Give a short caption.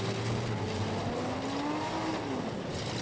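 Demolition-derby van engines revving hard again and again, their pitch climbing and falling, over a loud steady din.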